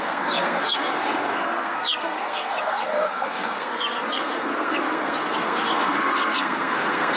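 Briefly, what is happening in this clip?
Baby chicks peeping.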